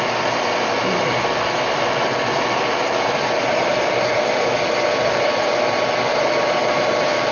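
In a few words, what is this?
hair dryer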